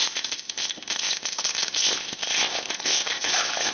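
Foil trading-card pack being torn open and crinkled by hand: a run of irregular crackling and rustling.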